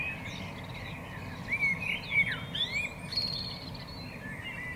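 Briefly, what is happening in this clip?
Dawn chorus: many songbirds singing at once, overlapping chirps, trills and warbles over a low steady background rumble.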